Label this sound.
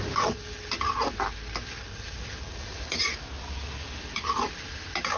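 stirring pan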